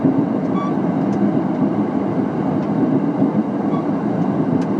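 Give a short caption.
Kintetsu 3220 series electric train running at a steady speed, heard from inside the car: a constant low rumble of wheels and running gear, with scattered light clicks.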